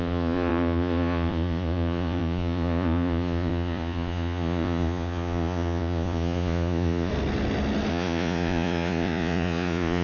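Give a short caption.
Airliner engines running loud and steady.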